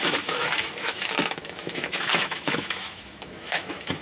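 Packaging being handled while a model locomotive's box is opened: irregular crinkling and rustling, with one sharp click a little under four seconds in.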